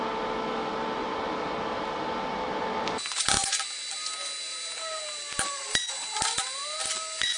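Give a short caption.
A steady workshop hum.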